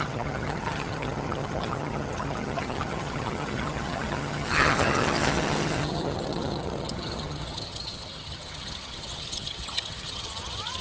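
Sea water rushing around swimming dolphins, with a louder surge of water about four and a half seconds in. Near the end, dolphins whistle underwater: a run of quick, high up-and-down whistles and a lower rising whistle.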